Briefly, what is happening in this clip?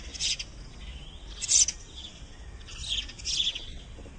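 House sparrow chirping: short, bright chirps repeated at irregular intervals, over a low background rumble.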